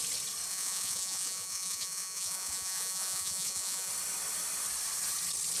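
Kitchen faucet running steadily, the stream splashing over a vacuum cleaner filter held and squeezed under it and into the sink.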